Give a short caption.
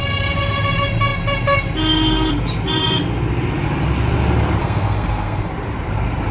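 Steady engine and road rumble heard from inside a moving vehicle, with road horns sounding.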